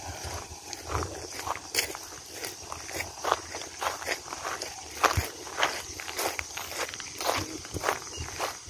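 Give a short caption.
Footsteps crunching on a loose stony gravel bed at a steady walking pace.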